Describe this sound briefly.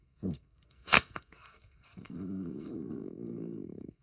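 Two small dogs play-fighting.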